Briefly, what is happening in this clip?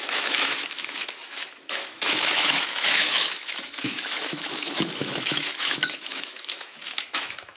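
Crumpled brown kraft packing paper rustling and crinkling as a hand digs through it inside a cardboard box.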